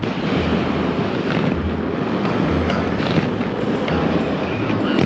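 Steady rushing noise of inline skate wheels rolling over asphalt, with wind on the microphone, lasting several seconds and broken only by a few faint clicks.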